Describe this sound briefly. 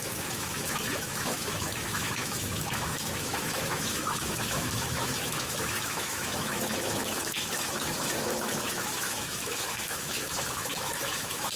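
Heavy rain falling steadily.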